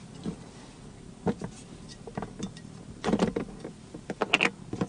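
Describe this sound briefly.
Scattered clicks, clinks and rustles of a Jetboil camp stove being handled and set up: its cup, burner and gas fuel canister knocked together and screwed in place.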